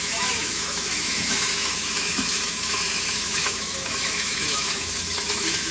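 Chunks of beef sizzling in hot olive oil in the inner pot of an Instant Pot as they are seared, a steady frying hiss. A few light clicks come from metal tongs turning the meat.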